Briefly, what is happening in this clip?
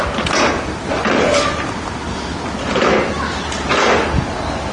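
Plastic toddler ride-on trike rolling over rough concrete.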